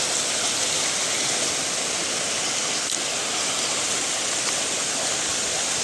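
Water running steadily through a concrete irrigation channel, with one sharp click about three seconds in.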